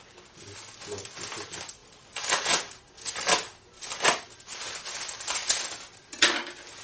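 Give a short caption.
Plastic bubble wrap rustling and crinkling as it is handled and cut open, with about half a dozen short, sharp crackles.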